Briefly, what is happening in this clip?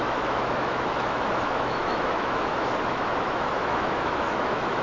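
Steady rush of fast river water running over rapids and riffles.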